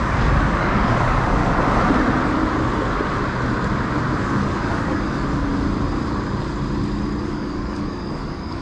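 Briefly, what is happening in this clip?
Street traffic: a vehicle engine running close by.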